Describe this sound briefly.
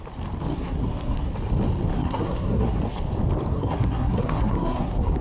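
Wind rushing over the camera's microphone as a mountain bike rides fast down a dirt forest trail, with tyre rumble and scattered knocks from the bike over bumps.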